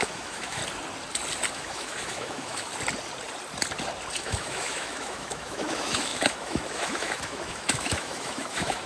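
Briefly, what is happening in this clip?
Fast river water rushing over a gravel riffle, a steady wash of noise, with scattered small clicks and knocks throughout.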